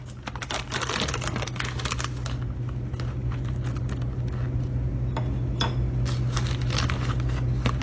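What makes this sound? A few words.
plastic packaging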